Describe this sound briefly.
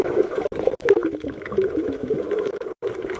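Sound picked up by a camera under water.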